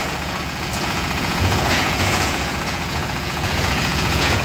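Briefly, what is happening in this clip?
13 hp diesel engine running steadily, driving an oil-palm fruit stripping machine, with irregular knocks and clatter over the engine note.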